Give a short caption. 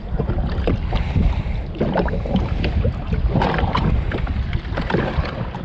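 Small waves slapping and splashing irregularly against the hull of a Sea-Doo GTX jet ski, over a steady low rumble of wind on the microphone.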